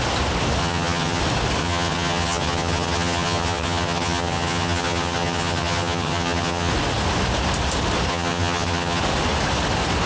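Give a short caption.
A steady, even hiss that does not change, with a few faint ticks.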